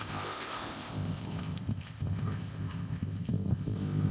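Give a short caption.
Small sea waves washing onto a sandy beach, heard through heavy wind buffeting on a phone microphone.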